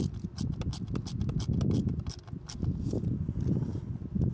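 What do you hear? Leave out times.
Hands working a plastic Rain Bird sprinkler valve in its valve box as it is reassembled.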